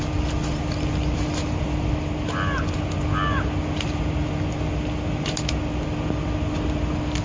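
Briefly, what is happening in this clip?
Scattered clicks and crackles of a plastic bag and dry grass as freshly caught tilapia are picked up by hand and dropped into the bag, over a faint steady hum.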